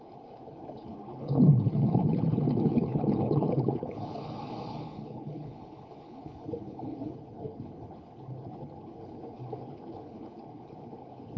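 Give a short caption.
A scuba diver breathing through a regulator underwater. Each breath is a short hiss of inhalation.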